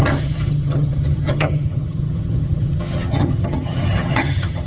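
Plastic window guide bushings being pressed and snapped into the steel window glass bracket inside a Fox Body Mustang door: hands and plastic rubbing against metal, with a few sharp clicks, over a steady low hum.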